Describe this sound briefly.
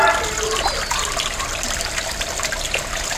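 Small pond fountain trickling and splashing steadily.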